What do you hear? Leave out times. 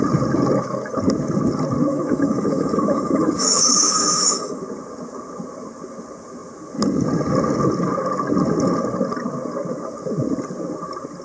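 Scuba diver breathing through a regulator underwater.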